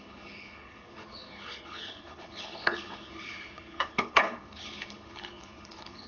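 A knife cutting through a fried, gram-flour-battered vada pav on a wooden board, with soft crackling from the crust and a few sharp knocks in the middle. The crust crackles again as the halves are pulled apart by hand.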